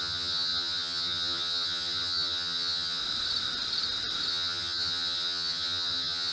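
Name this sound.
insect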